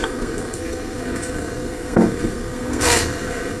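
Beer being poured from a bottle into a tulip glass, with one sharp knock about halfway through and a short hiss soon after.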